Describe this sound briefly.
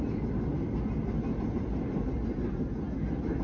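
Vintage subway train running along the track, heard at the car's end door between cars: a loud, steady rumble and rattle of wheels on rails and the car body.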